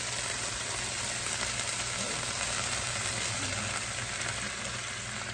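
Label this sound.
frying pan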